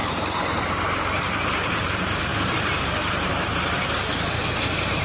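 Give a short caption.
An engine running steadily: a constant low hum under an even wide noise, with no changes in speed.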